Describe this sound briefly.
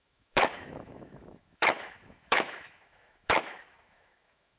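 Two handguns, a Smith & Wesson M&P Shield and a Glock 17, firing about fifteen single shots at an irregular pace.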